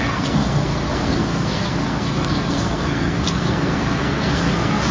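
Street-market background noise: a steady din of faint, distant voices with a few scattered sharp clicks.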